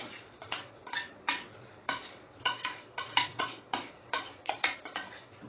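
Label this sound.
cutlery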